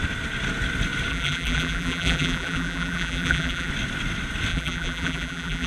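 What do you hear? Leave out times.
Vespa GTS Super Sport 125's single-cylinder four-stroke engine running under way, with heavy wind buffeting on the microphone and a steady high whine.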